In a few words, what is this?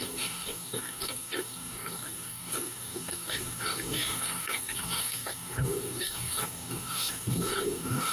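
tissue paper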